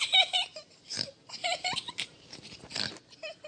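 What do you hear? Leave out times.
A child's excited squeals and giggling in short, high-pitched bursts, with no clear words.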